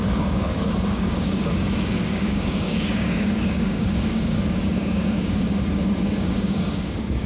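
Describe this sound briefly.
Jet engines of a taxiing Spirit Airlines Airbus A320-family airliner at idle: a steady drone with a low hum.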